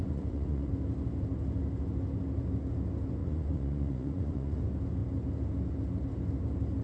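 Tugboat's diesel engines running steadily inside the wheelhouse, a low drone with a constant hum, as the tug pushes its bow fender against a ship's hull.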